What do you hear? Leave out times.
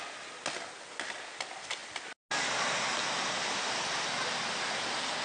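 A worn leather football dropped on asphalt, bouncing with sharp knocks that come quicker and mostly fainter as it settles. After a brief dropout there is a steady hiss.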